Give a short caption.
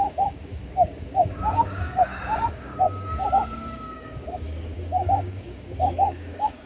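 Quail calling.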